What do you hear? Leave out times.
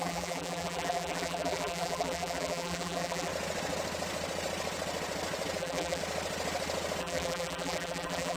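An engine idling with a steady, unbroken drone.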